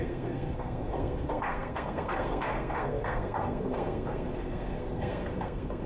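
A quick run of light, sharp clicks, about four or five a second, from about a second in until past the middle, with a few more near the end, over a low steady room hum.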